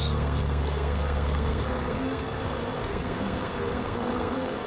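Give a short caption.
Honeybees buzzing steadily at the hive entrance as foragers land and take off.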